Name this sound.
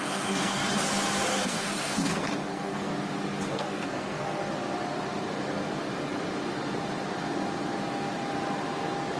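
drilling machine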